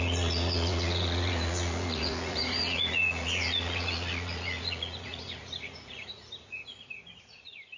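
Birds chirping over a low steady drone, all of it fading out to silence about six and a half seconds in.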